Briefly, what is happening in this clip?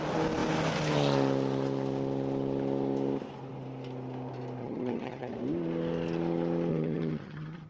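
Rally cars driven flat out on gravel, engines held high in the revs with sudden pitch jumps at gear changes, and a hiss of gravel and tyres as they pass.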